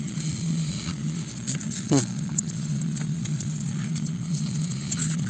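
A steady low engine hum that holds one pitch throughout, with a short falling vocal sound about two seconds in.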